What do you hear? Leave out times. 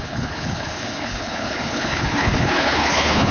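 Outdoor street sounds of a rake and wheelbarrow being worked on the pavement, with a few scattered sharp clicks and knocks of the tool.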